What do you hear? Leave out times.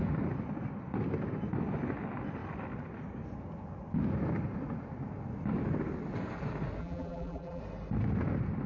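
Aerial firework shells bursting in a fireworks display.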